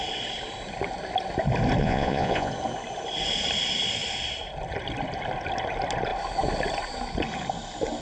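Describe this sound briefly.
Scuba diver's breathing through a regulator, heard underwater.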